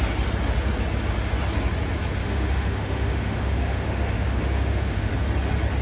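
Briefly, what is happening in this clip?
Steady low rumble of a car's running engine with the air-conditioning on, heard from inside the cabin.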